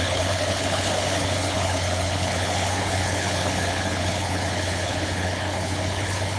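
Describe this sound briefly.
Tractor engine running steadily under load while pulling a Pöttinger Aerosem VT seed drill through wheat stubble, with the drill's working noise mixed in.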